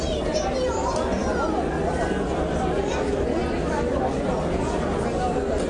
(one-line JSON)
{"title": "Kadiköy ferry terminal, waiting crowd", "date": "2010-09-17 17:11:00", "description": "Istanbul is very dense. You walk and you sit and you stand among as many people as the space around you can bear. This is the ferry terminal in Kadıköy, bearing a very compressed quantity of people waiting to get on the boat.", "latitude": "40.99", "longitude": "29.02", "altitude": "1", "timezone": "Europe/Istanbul"}